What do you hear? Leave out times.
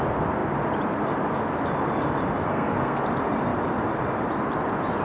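Small birds chirping a few times over a steady low rumble of distant town noise.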